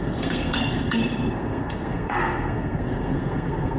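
A few light clicks, then one sharp, ringing glass clink about two seconds in as the glass beaker knocks against the glass measuring cylinder.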